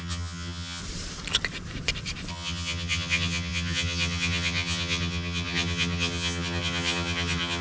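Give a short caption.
A Shiba Inu panting with its mouth open, a quick, steady run of breaths throughout.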